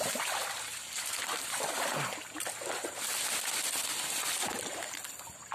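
Irregular rustling of undergrowth and sloshing of shallow stream water as people push through brush and move along a muddy streambank.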